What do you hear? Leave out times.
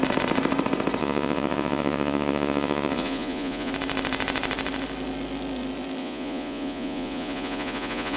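Electromagnetic interference picked up by an Electro Pickup induction coil held against an illuminated map panel: an electrical buzz with a steady low hum and a high whine, pulsing rapidly.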